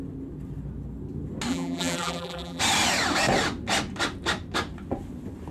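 Cordless drill driving a screw into a wooden slat for about two seconds, its motor pitch shifting as the screw bites. It ends in a sharp knock, followed by several short knocks and clicks of wood and tool being handled.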